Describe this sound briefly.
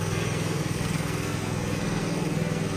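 Ride-on lawn mower engine running steadily at full throttle as the mower drives across the lawn.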